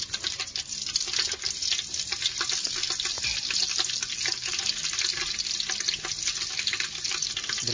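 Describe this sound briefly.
Whole spices and bay leaves sizzling in hot sesame oil in a metal pot.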